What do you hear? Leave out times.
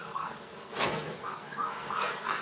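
Side-loading garbage truck's automated arm tipping a polybin.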